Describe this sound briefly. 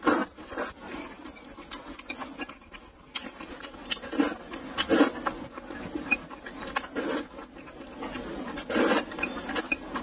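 Close-up eating sounds.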